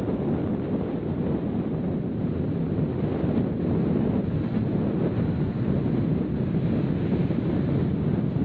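Steady wind rush buffeting the microphone of a motorcycle riding at road speed, a loud low roar with no clear engine note above it.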